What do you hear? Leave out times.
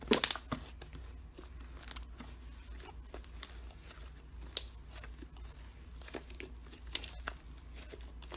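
Hands kneading, folding and squeezing pink slime to work in red food colouring.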